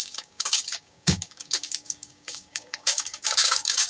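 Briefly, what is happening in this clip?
A trading-card pack's plastic wrapper being handled and torn open: scattered small clicks and crinkles.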